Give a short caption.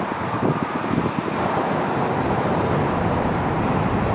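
Steady running noise of a moving vehicle.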